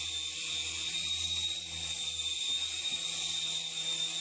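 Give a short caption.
Mini radio-controlled helicopter's small electric motors whining steadily, with a lower rotor hum.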